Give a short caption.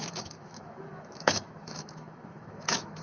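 Handling noise from a small plastic pop socket and its packaging.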